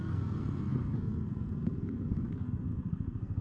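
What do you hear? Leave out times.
Motorcycle engine running as the bike rides off and through traffic, its pitch rising and falling with the throttle under heavy wind noise on the microphone.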